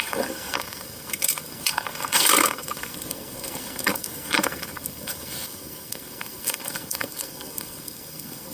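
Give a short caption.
Camp food preparation: a knife tapping sharply against a plastic cutting board while slicing potatoes, as scattered single taps.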